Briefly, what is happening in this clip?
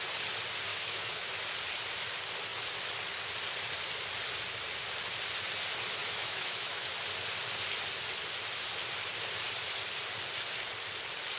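Steady, even rush of water pouring over a small step waterfall into a stream pool.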